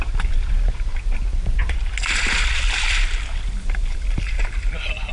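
A large wolf eel dropped from the side of a boat hits the sea with one sharp splash a little under two and a half seconds in, over a steady low rumble.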